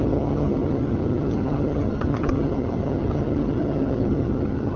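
Seoul Metro Line 2 subway train running, a steady low rumble heard from inside the carriage, with a few short clicks a little over two seconds in.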